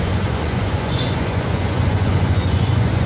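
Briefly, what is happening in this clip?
Floodwater rushing through the open gates of a river barrage.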